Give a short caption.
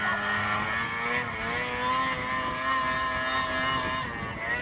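Snowmobile engine running at steady throttle.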